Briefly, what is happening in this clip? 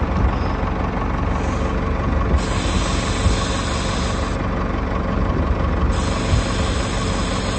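Continuous hiss of air being let out of a tyre to lower its pressure for grip on snow, over the steady low rumble of an idling vehicle engine.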